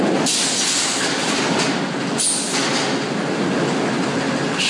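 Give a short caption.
Sawmill circle headsaw, fed by a shotgun-feed carriage, making repeated cuts through a log.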